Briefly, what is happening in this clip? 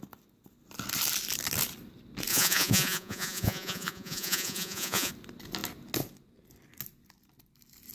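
Plastic and foam packing material crinkling and tearing in several bursts as it is pulled away from a boxed phone.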